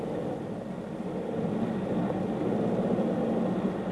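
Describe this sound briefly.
Steady, rough engine drone.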